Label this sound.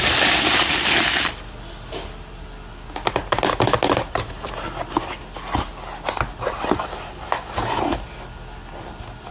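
packaging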